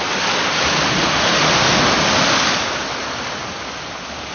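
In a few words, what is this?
sea waves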